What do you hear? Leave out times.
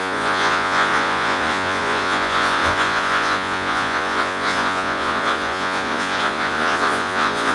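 Steady rain pattering: dense, close raindrop ticks on the camera's rain cover over the hiss of rain on wet pavement.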